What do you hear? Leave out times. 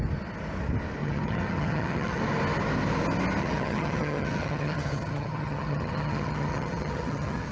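Hino tour coach driving past.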